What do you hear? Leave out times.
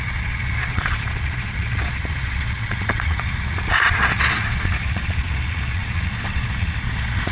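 Group of snowmobiles running at idle and low speed, a steady low engine drone.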